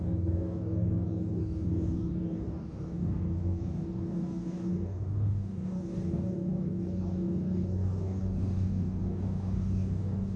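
Boat's outboard motor running at a steady cruising speed, with water rushing and spraying off the hull as it runs. The engine tone breaks briefly about halfway through, then carries on at the same pitch.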